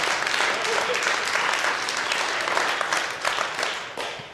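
Congregation applauding: many hands clapping in a dense patter that dies away near the end.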